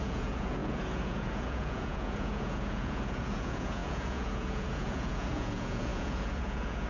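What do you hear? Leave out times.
Steady din of a busy fish market floor: a constant low rumble and hiss, with faint voices in the mix.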